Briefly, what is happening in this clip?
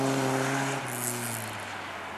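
Rally car engines revving hard as the cars pass one after another on a snowy stage: three loud spells of engine sound whose pitch climbs and falls with gear changes and lifts, the first wavering rapidly near its peak.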